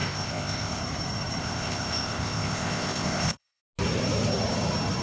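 Steady rushing background noise with no distinct animal calls; it cuts to silence for about half a second around three and a half seconds in.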